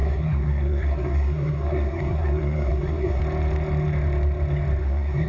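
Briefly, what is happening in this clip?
Side-by-side UTV's engine running steadily as it drives along a dirt trail, heard from inside the open cab as a loud, even, deep drone.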